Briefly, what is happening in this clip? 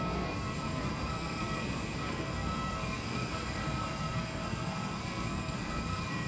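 Steady jet-turbine noise from aircraft on the apron: an even roar with a low rumble and several constant whining tones over it.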